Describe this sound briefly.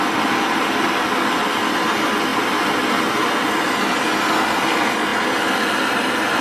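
Vortex brazing torch burning MAP gas, its flame running with a steady, even hiss while it heats a metal fitting until it glows red.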